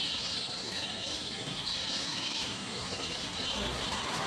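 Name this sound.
birds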